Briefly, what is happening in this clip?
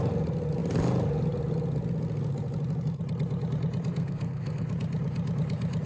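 A 1974 Kawasaki Z1B 900's air-cooled inline four-cylinder engine, run out of the frame on open header pipes. It is running loud and steady.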